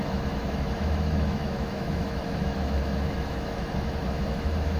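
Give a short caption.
Hot air rework station blowing on a phone board at a low airflow setting (3) and 380 °C.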